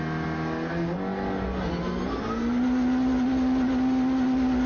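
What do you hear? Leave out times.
Peugeot 306 rear-wheel-drive rally car's engine, heard from inside the cabin on a gravel stage. Its note holds steady.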